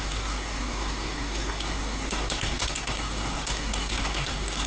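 Typing on a computer keyboard: a quick run of keystrokes that starts a little before halfway through and lasts about two and a half seconds.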